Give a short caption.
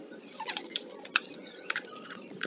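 Kitchen knife cutting fresh cucumber and long beans by hand, a string of irregular crisp clicks and snaps as the blade goes through.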